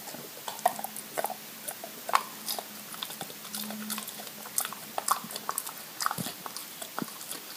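Dachshund chewing a crunchy treat: quiet, irregular crunches and clicks of its teeth on the snack, with some licking.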